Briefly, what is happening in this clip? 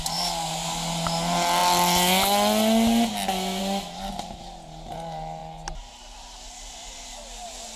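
Rally cars, among them a Peugeot 205 and Renault Clios, passing one after another at full throttle.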